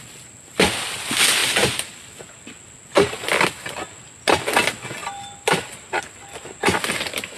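Oil palm harvesting chisel (dodos) on a long pole chopping into palm frond bases: five sharp strikes, one every second or two, each followed by a short leafy rustle.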